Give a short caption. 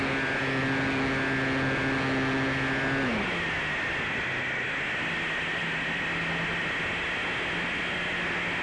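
Model electric plane's motor and propeller, heard from just behind the propeller, running with a loud steady whine over a constant rush of wind.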